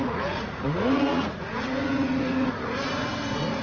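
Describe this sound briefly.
Several racing snowmobile engines revving, each one's whine rising as it accelerates and dropping as it backs off. The sleds overlap one another as they take the corner and the jump.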